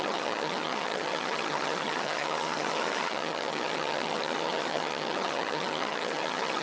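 Steady rush of running water, like a stream flowing, with faint small ticks scattered through it.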